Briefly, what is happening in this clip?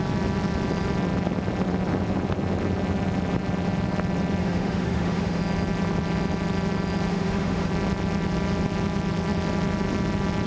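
Motors and propellers of a small radio-controlled aircraft, heard from its onboard camera: a steady droning whine with wind rushing over the microphone.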